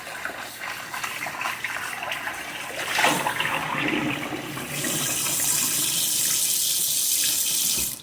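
Kitchen tap running into the sink, water splashing as a greasy soup tureen is washed under it. The flow runs harder about four and a half seconds in and is shut off suddenly a little over seven and a half seconds in.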